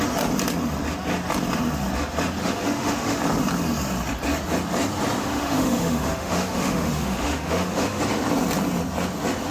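Semi truck's diesel engine revving with a loud, deep rumble through its exhaust stacks, pouring out thick smoke.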